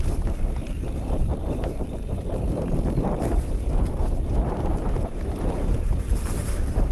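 Heavy wind rumble on the camera microphone while a mountain bike rides fast down a dirt trail, with the tyres rolling over dry leaves.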